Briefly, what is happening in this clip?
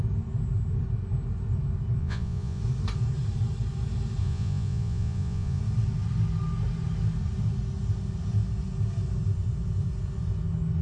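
RER D Z20500 double-deck electric train running steadily, heard from the cab: a continuous low rumble of wheels on rail with a steady hum.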